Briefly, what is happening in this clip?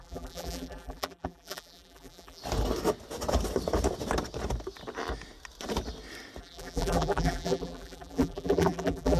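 Plastic interior trim of a BMW E60 being worked loose by hand: a long irregular run of clicks, knocks, scrapes and rustles as panels and their clips are pulled and handled.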